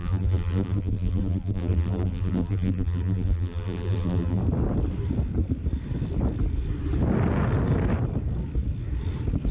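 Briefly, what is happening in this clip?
Wind rumbling on a handlebar-mounted camera's microphone and tyre noise as a bike rolls fast over an asphalt pumptrack, with small clicks and rattles.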